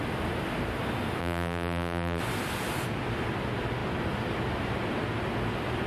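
EF510 electric locomotive pulling a container freight train away slowly from a standstill: a steady, loud rushing noise with a low hum under it, and a brief hiss about two seconds in.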